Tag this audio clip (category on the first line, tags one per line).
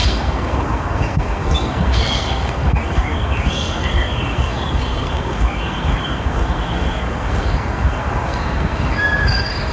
Soundscapes > Nature
Dawn
Peaceful